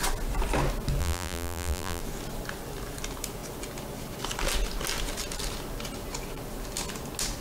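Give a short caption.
Hands opening a cardboard trading-card box and handling a black plastic sleeve holding a graded card slab.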